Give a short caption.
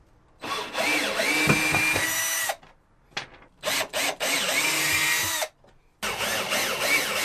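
Scattered sharp clicks and knocks as old trim is pried off camper walls with a thin metal bar.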